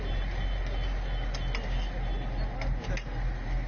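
Steady low mechanical rumble, like a running engine, with faint voices and a few sharp clicks about halfway through and near the end.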